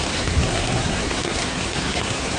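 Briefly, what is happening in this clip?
Steady rain falling against a window.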